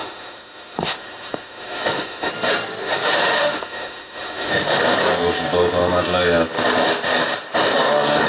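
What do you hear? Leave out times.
Grundig 4017 Stereo tube radio playing broken fragments of broadcast speech in irregular bursts.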